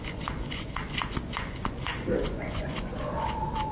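Roller-bearing rocker arm from a Bajaj Pulsar 150 cylinder head turned by hand. Its worn roller bearing gives about seven sharp, uneven metallic clicks in under two seconds. This noise from the worn rocker roller causes the engine's 'khat khat' ticking.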